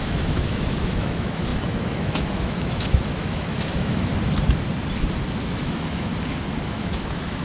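Insects chirping in a steady pulsing rhythm, high-pitched, over a low rumble of wind on the microphone. A few soft knocks of footsteps on the sandy path come through.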